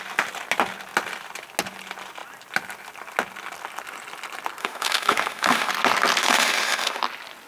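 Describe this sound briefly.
Raw dyed eggs in paper-pulp egg cartons crushed under a slowly rolling car tyre.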